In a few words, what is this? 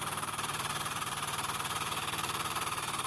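hydraulic pump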